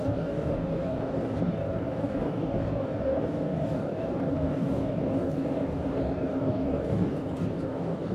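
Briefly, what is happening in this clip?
KiHa 85 series diesel railcar heard from inside: its Cummins diesel engine drones steadily under power.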